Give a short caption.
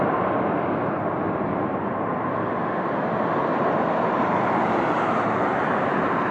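Jet airliner engines on landing approach and touchdown: a loud, continuous rush of jet noise.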